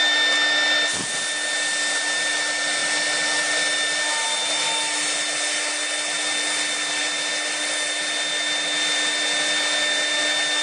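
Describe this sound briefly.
CNC router spindle running steadily with a constant high whine over a hiss, machining a 3D relief carving in a wood panel.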